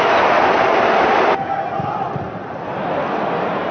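Football stadium crowd noise, loud for about a second and a half after a goal chance, then cutting off suddenly to a quieter, steady crowd hum.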